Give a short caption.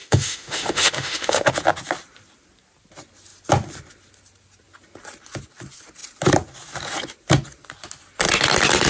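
Tarot cards being riffle-shuffled.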